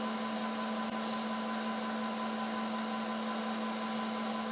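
Milling machine spindle running steadily while a 5 mm carbide endmill bores out a sheared bolt in an ATV cylinder head: an even hum with a constant tone and no knocks or changes.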